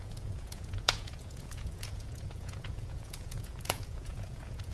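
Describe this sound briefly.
Crackling fire: irregular sharp pops and snaps.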